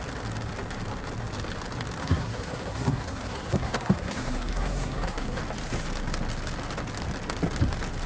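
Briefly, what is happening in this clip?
Rain pattering on a car's roof and windows, heard from inside the cabin: a steady hiss with scattered louder drop taps at irregular moments over a low steady hum.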